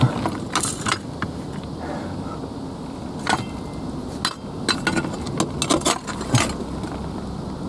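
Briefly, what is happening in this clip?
Small metal pick chipping at rock and packed earth: a soft scrape.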